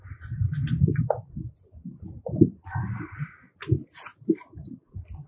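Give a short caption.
A metal oxygen-breathing-apparatus canister being handled and pushed into its holder on the rebreather.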